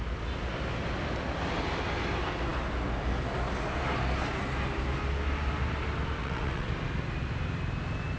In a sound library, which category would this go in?
Soundscapes > Urban